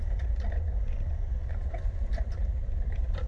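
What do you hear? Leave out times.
Steady low wind rumble on the microphone of a camera riding on a moving bicycle, with scattered clicks and rattles from the bike over the road surface.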